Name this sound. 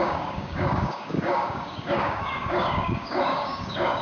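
dog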